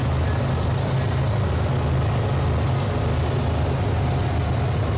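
Several BNSF diesel-electric locomotives passing at close range: a loud, steady, low engine drone mixed with wheel and rail noise.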